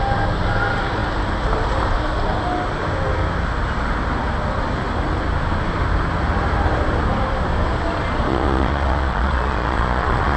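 Steady road traffic noise from cars passing on a busy city street, a continuous rumble with no single event standing out.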